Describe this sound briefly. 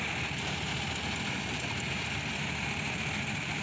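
Tractor-mounted paddy combine harvester on a John Deere 5055E tractor running steadily as it cuts rice in a muddy field: the tractor's diesel engine together with the harvester's cutter and threshing machinery, a continuous even drone.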